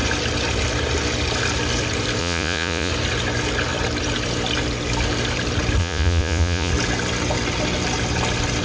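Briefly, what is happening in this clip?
Nutrient solution pouring steadily from a plastic gallon jug into the inlet pipe of a hydroponic tower, trickling down into the reservoir.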